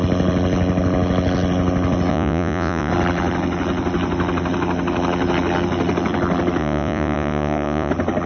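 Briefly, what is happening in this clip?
Helicopter running close by, its rotor giving a steady, even stack of low tones.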